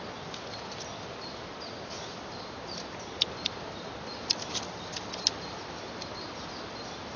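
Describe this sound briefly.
Steady outdoor background noise with small birds chirping faintly, and scattered sharp clicks and taps, a few close together, as the sections of takedown atlatl darts are handled and fitted together.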